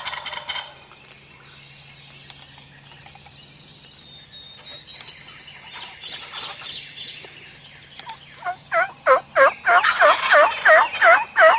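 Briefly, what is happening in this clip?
Wild turkey calling.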